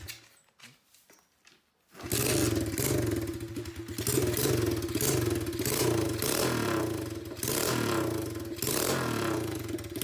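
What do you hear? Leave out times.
SSR 125 pit bike's single-cylinder four-stroke, straight-piped with no muffler, being started.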